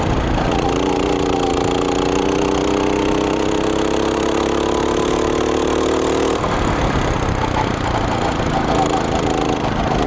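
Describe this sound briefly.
Go-kart engine running hard under the driver, its pitch climbing slowly along each straight and dropping away sharply several times as the throttle is lifted for the corners.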